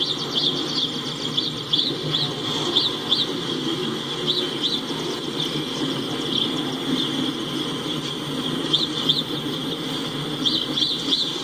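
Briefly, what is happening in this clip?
Norfolk Southern coal hopper cars rolling past on the rails: a steady rumble of wheels on track.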